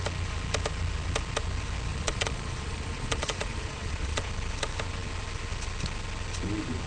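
A steady low hum, like a machine or electrical hum picked up by a built-in microphone, with scattered sharp light clicks in the first half.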